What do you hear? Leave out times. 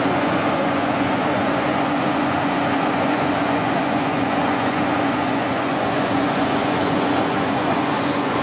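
Steady drone of running machinery with a constant low hum, at an even level throughout, over faint background voices.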